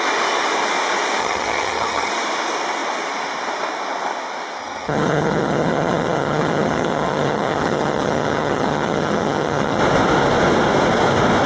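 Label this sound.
train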